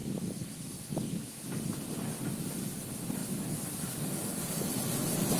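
Twin ALCO diesel locomotives chugging as they approach at speed, growing steadily louder. Near the end the hiss of the engines and wheels swells as the locomotives draw level.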